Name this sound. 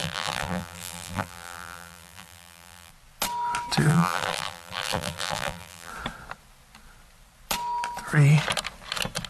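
air rifle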